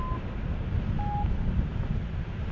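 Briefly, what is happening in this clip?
Paragliding variometer beeping in short tones that step up and down in pitch as it signals lift, over steady wind rushing on the microphone in flight.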